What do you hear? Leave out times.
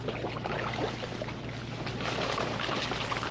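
Kayak paddle strokes splashing and dripping in floodwater beside an inflatable packraft, in uneven bursts of splashing.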